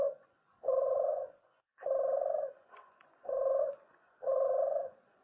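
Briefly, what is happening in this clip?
Streptopelia doves (puter geni and deruk jawa) cooing in a bird-lure recording.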